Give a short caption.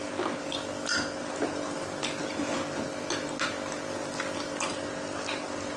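People chewing fried pork cheek close to the microphone, with scattered short mouth clicks and smacks, over a steady low hum.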